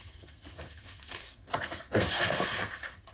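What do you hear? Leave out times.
Hands working potting soil into a thin plastic plant pot: irregular rustling and scraping of soil and plastic, with a few sharp knocks of the pot.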